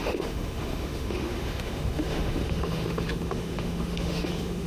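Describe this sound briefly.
Handling noise as a small striped bass is landed by hand on rocks.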